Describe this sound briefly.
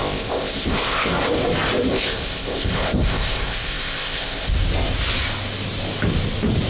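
Steady hissing noise throughout.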